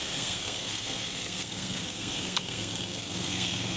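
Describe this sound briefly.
Food sizzling on a flat-top griddle: diced meat and onions, burger patties and eggs in steel ring molds frying steadily, with occasional sharp clicks and scrapes of a metal spatula on the steel plate.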